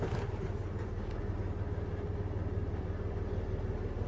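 Ford 105 hp six-cylinder inboard diesel running steadily, heard from inside the cabin as an even low drone. There are a couple of light knocks in the first second and a half.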